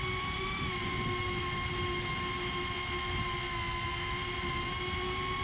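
GEPRC CineLog35 FPV cinewhoop's brushless motors and propellers whining steadily in flight, recorded close up by the GoPro on board. The pitch rises slightly about half a second in and otherwise holds nearly level.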